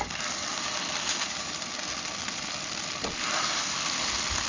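Tofu sizzling as triangular pieces are laid one by one into a preheated, unoiled nonstick pan, its surface moisture hissing on the hot metal. A few soft taps are heard as pieces are set down.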